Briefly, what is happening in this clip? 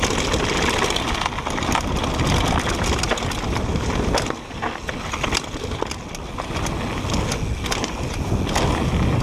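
Wind buffeting the action camera's microphone and tyres rolling over dirt and loose stones as a Propain Tyee mountain bike descends a trail at speed, with frequent clicks and rattles from the bike over the bumps.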